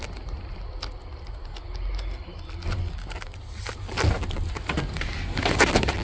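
Scattered clicks and rustling of someone moving about inside a truck cab and climbing out onto the entry step, over a steady low rumble. The rustling and knocks grow louder from about three and a half seconds in.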